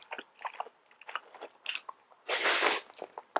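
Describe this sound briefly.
Close-miked eating of spicy fire noodles: instant noodles are slurped in and chewed, as a dense run of wet, irregular mouth clicks broken by several longer slurping stretches.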